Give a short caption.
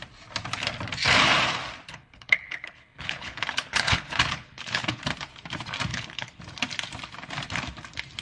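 Dry popcorn kernels rattling and clicking as they are scooped from a crinkling plastic bag and poured into a paper bag, with paper rustling as the bag is handled and folded.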